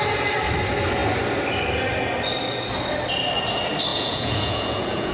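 Echoing gym din: balls bouncing on a hard floor amid indistinct voices in a large hall.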